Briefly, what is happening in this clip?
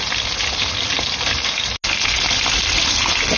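Pieces of silver snapper frying in hot oil in a steel bowl, a steady sizzle with fine crackling.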